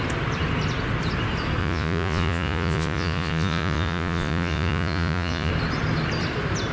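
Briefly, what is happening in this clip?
Small birds chirping in short, irregular calls over a low outdoor background.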